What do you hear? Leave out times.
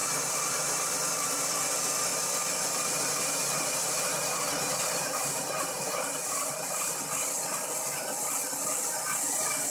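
Electric-screwdriver motors cranking Addi Express knitting machines, running loud and steady with a high-pitched whine over the machines' mechanism.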